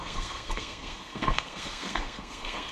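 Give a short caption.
Footsteps and gear clattering while moving quickly.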